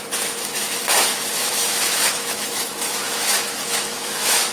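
Thin plastic packaging bag crinkling and rustling as a t-shirt is pulled out of it, with a sharper crackle about a second in.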